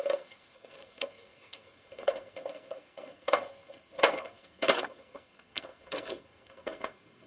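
Irregular light knocks and rattles, roughly one or two a second and loudest around the middle, from a wheelbarrow loaded with old wooden window frames being pushed over grass.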